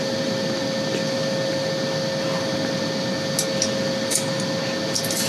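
Steady hum of air-handling equipment in a large hangar, with one faint steady tone through it. A few light clicks late on as the compression tester's gauges and fittings are handled at the cylinder.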